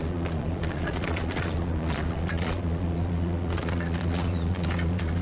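A steady high-pitched insect drone, with scattered light clicks and taps among it.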